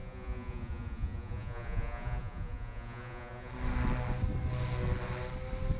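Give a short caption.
Align T-Rex 450 Pro electric RC helicopter in flight: the whine of its brushless motor and spinning rotor blades.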